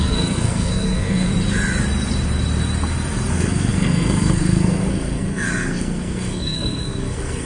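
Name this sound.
crow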